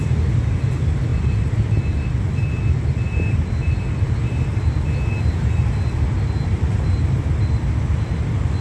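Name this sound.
crossing signal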